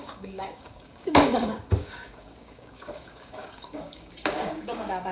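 A pot of sauce simmering and bubbling on the stove, with a sharp knock about a second in. A woman talks in short bursts over it.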